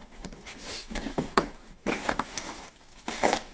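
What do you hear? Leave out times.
Cardboard box being cut open and torn apart by hand.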